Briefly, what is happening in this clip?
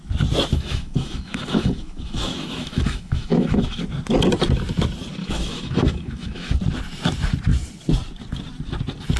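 Cheesecloth being unwrapped by hand from a dried, salt-cured bluegill on a plastic tabletop: irregular rustling of cloth, with soft knocks and taps as the fish and wrapping are handled.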